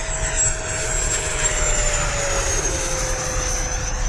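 The 90mm electric ducted fan of a 3D printed RC sport jet at full throttle in flight: a steady rushing whine whose pitch slides gradually down.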